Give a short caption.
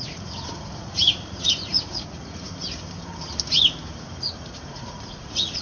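A flock of house sparrows chirping busily at a seed feeder, short high chirps coming in quick clusters throughout, with the flutter of wings as birds land and take off. A low steady rumble sits underneath.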